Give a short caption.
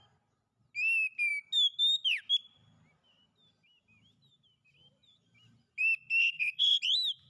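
Oriental magpie-robin singing.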